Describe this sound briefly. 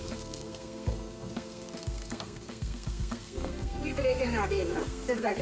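Chopped onion, carrot, green beans and capsicum sizzling in hot oil in a stainless steel pan while a wooden spatula stirs them, with frequent short knocks and scrapes of the spatula against the pan.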